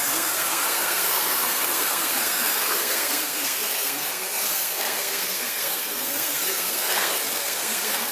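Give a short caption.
Oxy-fuel cutting torch hissing steadily as its flame cuts through metal.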